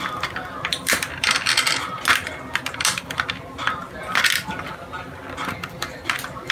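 Close handling noise of a phone and its light mount being fitted together by hand: a series of sharp plastic clicks and knocks at irregular intervals, with a few louder knocks among them.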